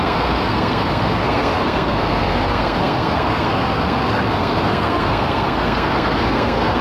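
Steady road-traffic noise from the elevated motorway overhead: an even, unbroken rumble and hiss.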